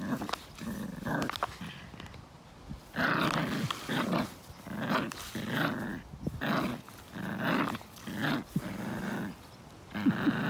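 Puppy growling in short repeated bursts, about one a second, while tugging at a plastic flower pot in tug-of-war play; the longest, loudest growl comes near the end. A few sharp clicks from the plastic pot come before the growling starts.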